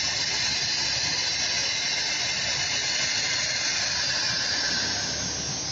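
CNC router spindle milling a recess into the edge of a wooden door, with the dust extraction running: a loud, steady hiss-like machining noise. It eases off about five seconds in, as the spindle lifts clear of the finished pocket.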